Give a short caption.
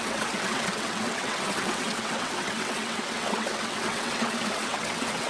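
A small rocky brook running steadily over and between stones.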